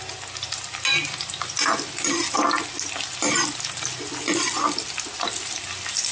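Sliced onions frying in hot desi ghee in a metal kadhai, a steady sizzle, with a metal spoon scraping and clinking against the pan several times as the onions are stirred.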